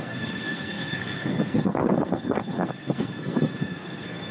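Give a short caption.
Steady rushing and whining of a warship's machinery on an open deck, with strong wind in irregular gusts buffeting the microphone and heavy seas breaking.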